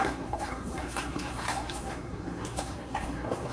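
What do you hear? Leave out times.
A pit bull-type dog chewing a whole raw chicken: irregular wet clicks, smacks and crunches as it bites and tears at the meat and bone.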